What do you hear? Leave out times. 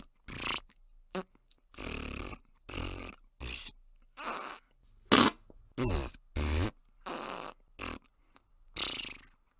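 A string of about twenty short fart sounds, a few with a rising or falling pitch, spoken as the sentence "Is this your parent?" in Flatula, an invented language of farts.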